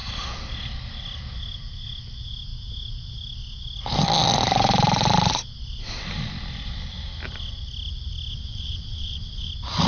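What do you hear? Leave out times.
Crickets chirping steadily.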